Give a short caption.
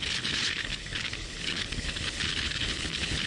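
Wind rushing over the microphone of a motorcycle on the move, a loud steady hiss with road and engine rumble beneath it.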